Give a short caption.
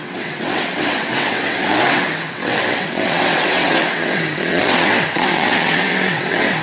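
Off-road dirt bike engines revving up and down under hard throttle on a rough trail climb.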